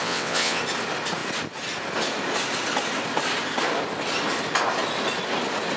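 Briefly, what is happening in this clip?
Freight train rolling past close by, its empty centerbeam flatcars and boxcars giving a steady, loud rumble and rattle of wheels on rail, with scattered sharp clicks of wheels over the rail joints.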